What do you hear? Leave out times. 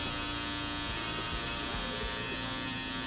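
Tattoo machine buzzing steadily while tattooing skin.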